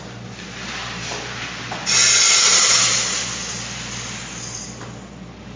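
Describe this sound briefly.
Uncooked rice poured from a plastic sack into a metal pot.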